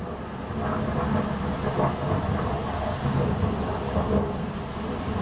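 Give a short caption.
Steady rain.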